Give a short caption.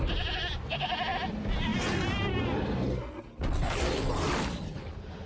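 Goat bleating several times, the last bleat wavering.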